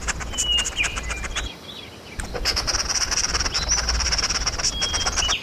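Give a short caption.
Crackly outdoor rustling with small birds chirping behind it, broken by a brief gap.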